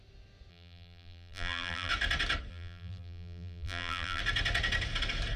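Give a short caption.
Stock car engine being started: two sharp clicks.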